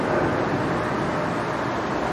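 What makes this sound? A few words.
road traffic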